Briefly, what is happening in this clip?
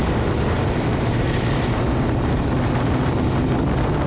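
Ski-Doo snowmobile engine running steadily at cruising speed, with wind and track noise.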